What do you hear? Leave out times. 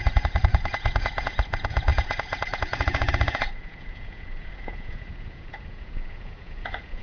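Airsoft electric gun firing full auto.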